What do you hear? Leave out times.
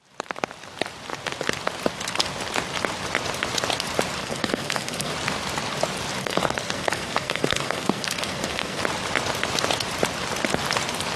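Rain falling steadily, an even hiss with many irregular drops tapping sharply on a surface.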